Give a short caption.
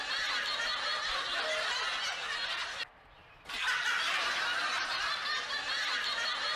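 Laughter.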